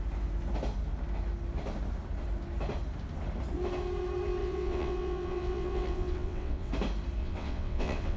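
JR Kyushu Seaside Liner diesel railcar running, heard from inside the cabin: a steady low rumble with wheel clacks over the rail joints about once a second. From about three and a half seconds in, a horn blows one long steady note for nearly three seconds.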